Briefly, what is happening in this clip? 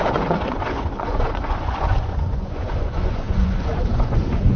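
Wind buffeting the microphone in a low, steady rumble, with skis scraping and hissing over packed, crusty snow while being towed at speed.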